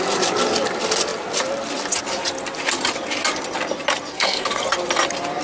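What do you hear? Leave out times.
Sped-up splashing and many sharp clicks from wading in shallow water and working a dip net, with faint wavering chatter underneath.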